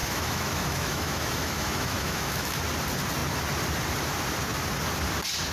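Waterfall rushing, a steady noise with a heavy low end, broken about five seconds in by one sharp crack.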